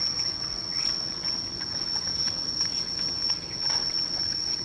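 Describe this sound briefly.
A steady high-pitched insect trill, like crickets, with faint scattered clicks and small squeaks over it.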